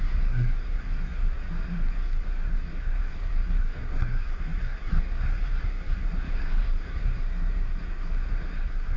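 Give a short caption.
Wind rushing over the microphone of a camera riding on a small aircraft in flight: a steady rumbling roar with a constant, even drone above it.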